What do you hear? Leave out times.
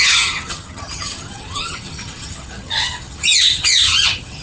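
Indian ringneck parakeets squawking.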